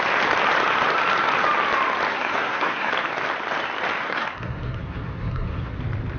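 Crowd applauding. The applause cuts off abruptly about four and a half seconds in, leaving a quieter low steady rumble.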